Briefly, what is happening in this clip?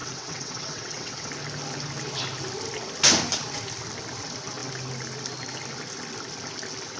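Thick prawn-and-tomato gravy boiling in an aluminium pot, a steady bubbling.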